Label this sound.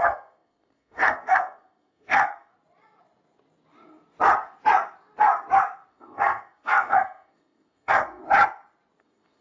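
dog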